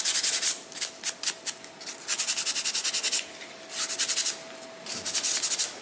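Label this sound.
sandpaper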